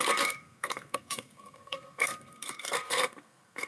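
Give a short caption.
A small hand digging pick knocking and scraping among stones and gravel, a string of irregular sharp clinks.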